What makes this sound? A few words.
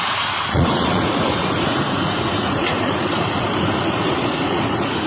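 gas burner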